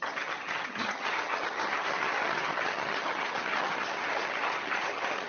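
Audience applauding, starting abruptly just after the start and keeping up steadily.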